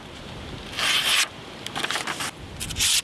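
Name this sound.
knife cutting paper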